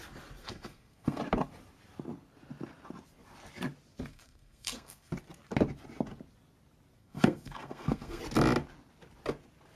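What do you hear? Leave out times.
A cardboard box being opened and unpacked by hand: cardboard and moulded pulp packing scraping, rustling and knocking in irregular bursts.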